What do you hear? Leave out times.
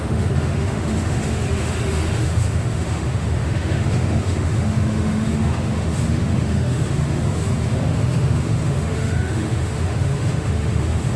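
Steady low rumble of background machine and traffic noise, like a running engine.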